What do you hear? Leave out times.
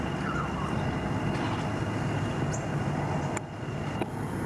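Steady road and wind noise of a moving car.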